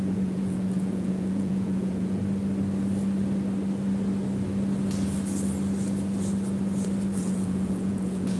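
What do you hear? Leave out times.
Steady hum holding one constant low tone.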